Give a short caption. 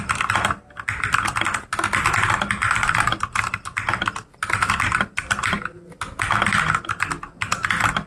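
Fast touch-typing on a Redragon K617 Fizz 61-key mechanical keyboard with Outemu Red linear switches, at around 85 words a minute.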